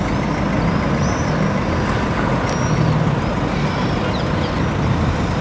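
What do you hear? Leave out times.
Steady city traffic rumble, with small birds chirping high and often above it.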